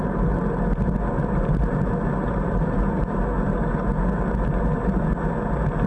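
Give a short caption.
Steady wind and road rumble on a bicycle-mounted camera while riding along a paved path, a dull noise with little high end and no distinct events.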